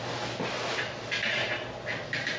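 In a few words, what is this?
wire handling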